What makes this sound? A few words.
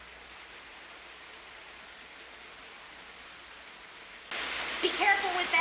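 pouring powder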